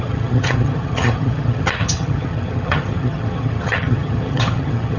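Kitchen knife cutting through a tomato and tapping on a wooden cutting board: sharp, irregular taps about once a second.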